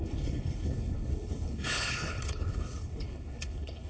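Steady low rumble of a car in motion, heard inside the cabin, with a short breath noise about two seconds in.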